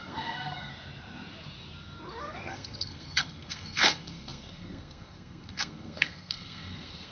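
A cat gives a short rising meow about two and a half seconds in. Then come a handful of sharp clicks, the loudest about four seconds in.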